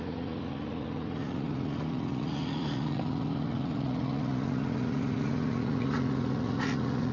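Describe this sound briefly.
Diesel engine idling steadily on a parked heavy truck.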